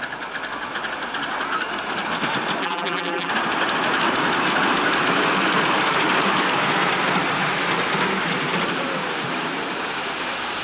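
Ridable live-steam miniature locomotive running past with its riders, its exhaust chuffing in a quick, even beat over a steady noisy rush. The beat grows louder as it comes by, then fades and gives way to a smoother rush near the end.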